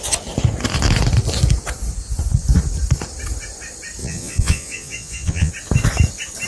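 Handheld phone handling noise: irregular low thumps and rubbing as fingers move over the phone near the lens. From about two seconds in, a bird calls in a fast run of short high chirps, about five a second, for roughly four seconds.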